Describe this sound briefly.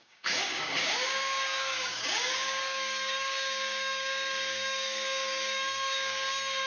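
Pneumatic dual-action orbital sander sanding the painted steel roof of a car down to bare metal to knock off old glue residue and rust. After a few knocks.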